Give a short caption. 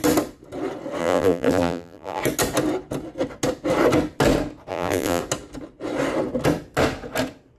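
Fingerboard (Tech Deck) being flicked, popped and landed on a wooden stair set and ledge: many sharp clacks of the little board hitting wood, between stretches of its wheels rolling and the deck grinding along the ledge.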